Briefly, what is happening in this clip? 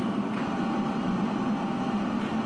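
Steady machine hum with a rushing noise, unchanging throughout.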